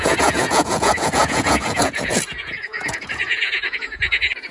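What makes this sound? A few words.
handsaw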